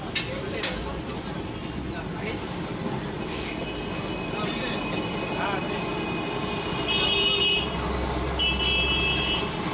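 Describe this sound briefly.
Busy street noise at a roadside food stall: steady traffic and background voices, with vehicle horns honking several times.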